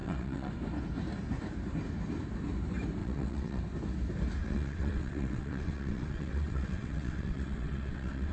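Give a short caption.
Freight cars of a long mixed BNSF freight train rolling past: a steady rumble of steel wheels on rail, with clacking over the rail joints.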